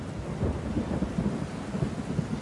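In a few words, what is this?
thunderstorm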